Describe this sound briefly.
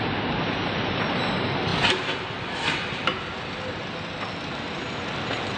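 Steady mechanical running noise of a paper-straw production line's machines.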